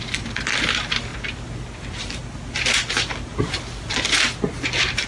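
Thin Bible paper rustling and crinkling as pages are handled and turned, in several short separate rustles.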